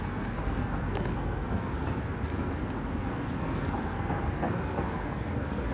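Steady low outdoor background rumble, with a faint click about a second in and a few softer ticks.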